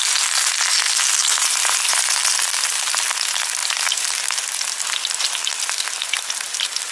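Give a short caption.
Battered minari (water dropwort) pancake sizzling and crackling in a hot frying pan.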